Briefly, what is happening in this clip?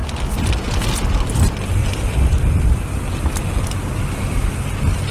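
Brusko Kalis full-suspension mountain bike riding fast down a dirt trail. Wind rumbles on the camera microphone over tyre noise, with frequent short clicks and rattles from the bike, which the rider finds a little noisy in the fork and rear shock.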